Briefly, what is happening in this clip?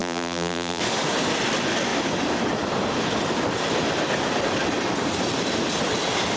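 A long string of freight-train tank cars rolling past: steady, loud noise of steel wheels running on the rails, with no break.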